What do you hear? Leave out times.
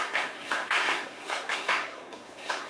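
A deck of tarot cards being shuffled by hand.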